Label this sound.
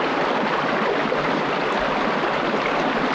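stream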